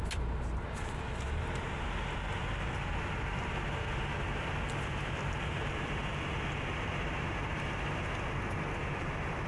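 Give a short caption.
Inside a truck's cab: the diesel engine drones steadily under engine braking on a long downhill, with tyre and road noise.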